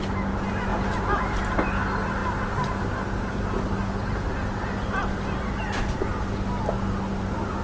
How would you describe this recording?
at dawn, nocturnal and day sonic scape merges, celebrating life with full voices ...